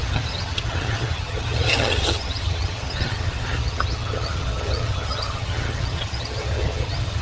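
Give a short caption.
Birds chirping and calling here and there over a steady low rumble.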